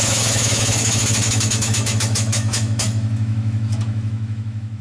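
Turret clock mechanism, an 1885 Gillett and Bland movement, running with a loud whirring and rapid even clicking over a steady low hum. The whirr fades from about three seconds in and winds down near the end.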